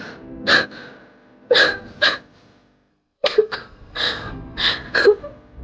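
A young woman sobbing, drawing short, sharp gasping breaths in quick succession, with a brief pause about two and a half seconds in before the gasps start again.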